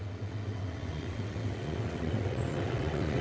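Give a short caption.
Steady low background hum with a few light clicks of a small screwdriver against the screws and plastic bottom case of a laptop.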